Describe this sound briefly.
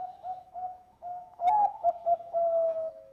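Zebra dove (perkutut) cooing.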